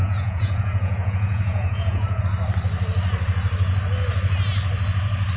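Diesel locomotive engine idling with a steady low throb, under faint distant voices of people and children.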